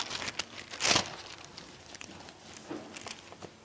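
Thin Bible pages being leafed through, rustling faintly, with one louder page swish about a second in.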